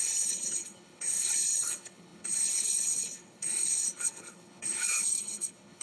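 A crashed hard-drive read/write head of a Hitachi Deskstar 7K250 dragging over a damaged platter, making high-pitched squeaks in six short bursts about once a second. The squeaking is the sign of a head crash: the head has lost its air cushion and is scraping the platter surface.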